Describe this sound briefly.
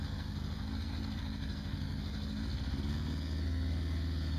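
Motorcycle engine running as the bike is ridden slowly up a steep loading ramp, the revs rising and falling again and again with the throttle.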